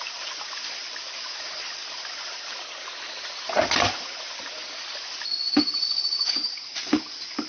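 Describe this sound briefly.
Barefoot footsteps on rock and dry leaves.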